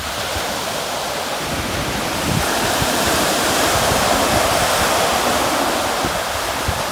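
Small surf breaking and washing up a pebble beach. The wash swells about two and a half seconds in and eases off near the end, with wind buffeting the microphone.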